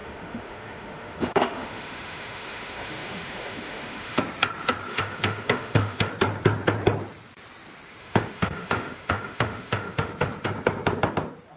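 Wooden mallet tapping a pine post down into a glued joint in a curved chair base. One knock comes early, then two runs of quick blows, about four a second: the first starts about four seconds in, the second about eight seconds in.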